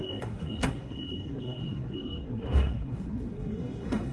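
Knocks and a heavy clunk from a train seat's reversible backrest being swung over, under the steady hum of an electric passenger train carriage. A high thin tone with short breaks stops about three seconds in.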